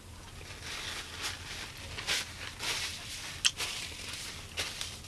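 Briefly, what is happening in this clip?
Paper napkin rustling as hands are wiped clean after eating, with scattered small clicks, over a steady low hum.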